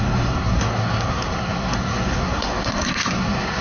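Handheld camera being picked up and moved: a few sharp handling clicks and rustles, the strongest cluster near the end, over a steady low hum.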